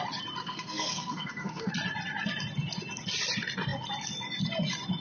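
A hand mixing rice and fish curry on a banana-leaf plate: faint soft squishing and small clicks, with two brief rustles of the leaf.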